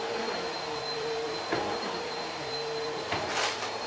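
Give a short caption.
Bissell Helix upright vacuum cleaner running on carpet with a steady motor whine and a hiss, its lower hum wavering as it is pushed back and forth. A few sharp clicks come through at scattered moments.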